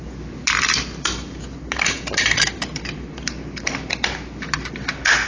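A plastic toy ambulance and a small part being handled and fitted together: a run of irregular sharp clicks and light plastic knocks.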